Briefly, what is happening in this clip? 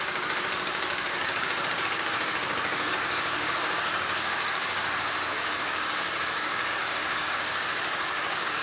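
A few faint clicks.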